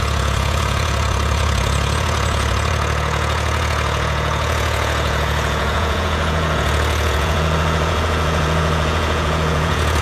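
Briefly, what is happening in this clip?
Diesel engines of a Standen Cyclone sugar beet harvester and a Massey Ferguson tractor hauling a trailer beside it, running steadily under work.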